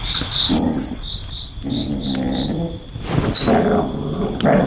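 Rough, growl-like vocal sounds in three bursts from a creature or animal. Crickets chirp steadily behind them over the first half.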